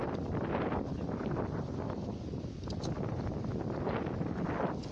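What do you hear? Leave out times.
Wind buffeting the microphone, a steady low rumble, under people talking.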